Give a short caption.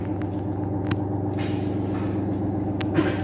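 Steady low mechanical hum.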